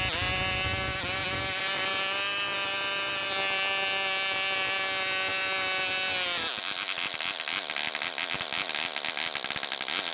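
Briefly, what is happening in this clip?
ETA 1.5 cc model diesel engine running with a propeller on a test stand, a high, buzzy note.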